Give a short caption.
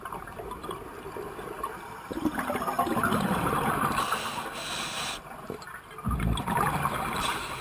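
Scuba regulator breathing underwater: a hiss on each breath in.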